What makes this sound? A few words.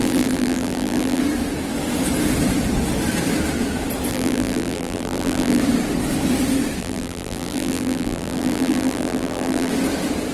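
freight train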